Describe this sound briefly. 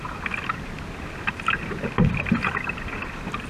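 Racing canoe paddling: paddle blades splashing into the river and pulling through the water at an easy, irregular pace, over the steady wash of water along the hull. Sharp knocks stand out now and then.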